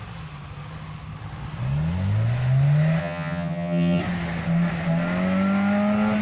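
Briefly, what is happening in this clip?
Off-road 4x4 engines revving hard in mud.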